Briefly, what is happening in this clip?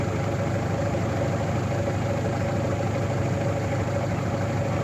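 A vehicle engine idling steadily, an even hum with no revving or breaks.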